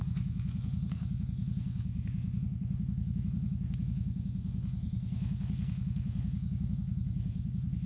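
CFMOTO ZFORCE 950 side-by-side's V-twin engine running at a steady speed, with no revving, and a steady high hiss over it.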